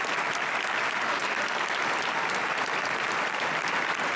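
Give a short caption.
Large theatre audience applauding steadily, a dense, unbroken wash of many hands clapping.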